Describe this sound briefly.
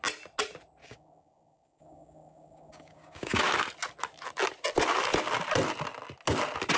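A filled rubber balloon squeezed and rubbed by hand: two long bursts of crackling and squeaking rubber.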